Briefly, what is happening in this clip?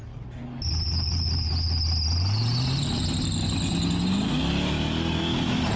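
Engine of a lifted Toyota 4Runner revving hard as it climbs a steep ledge, with a high-pitched whine riding over the engine note.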